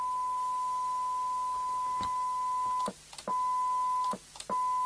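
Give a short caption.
A steady test tone from a signal generator, received by the Murphy CBH1500 CB base station and played through its loudspeaker, cutting out and back in several times with a click at each change as the squelch preset is turned: the squelch closing and opening.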